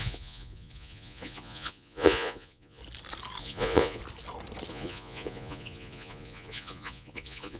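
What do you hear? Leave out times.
Close-up ASMR eating sounds of edible tape (oblate starch film): crunchy chewing and biting with crinkling and tearing as strips are pulled off and bitten, with a few louder crunches among steady small ones.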